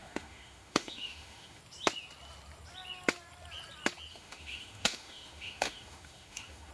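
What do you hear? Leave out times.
A blade chopping into a wooden pole.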